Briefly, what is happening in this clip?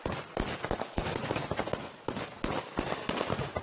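Fireworks display.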